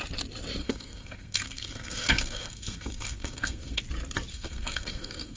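Wooden spoon stirring and scooping through thick spicy broth in a glass baking dish: wet sloshing broken by many small clicks and scrapes of the spoon against the glass.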